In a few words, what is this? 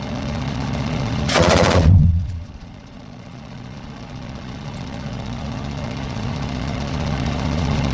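machine gun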